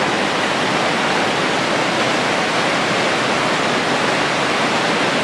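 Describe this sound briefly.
Fast-flowing mountain river rushing over rapids, a steady even roar of whitewater.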